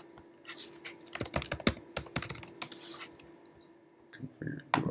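Typing on a computer keyboard: a quick run of key clicks as a password is entered at an SSH login prompt, then a few separate key presses near the end.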